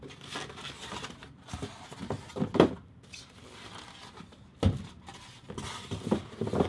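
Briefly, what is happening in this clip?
Cardboard box and packing being handled as a car stereo is unboxed: rustling and sliding of cardboard and wrapping, with scattered knocks and taps.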